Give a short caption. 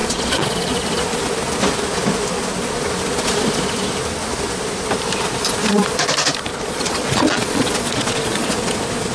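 Honeybees buzzing around an opened colony's comb, a steady hum of many bees.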